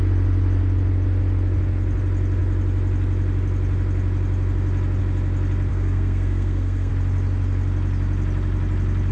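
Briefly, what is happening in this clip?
Narrowboat's inboard diesel engine running steadily at slow cruising speed, a constant low hum with no change in pitch.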